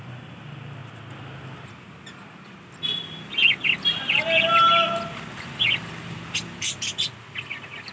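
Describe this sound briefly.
Budgerigars chirping and chattering.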